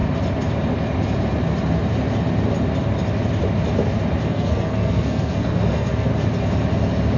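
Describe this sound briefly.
Inside a NABI 416.15 transit bus: its Caterpillar C13 ACERT diesel engine running with a steady low rumble while the bus drives.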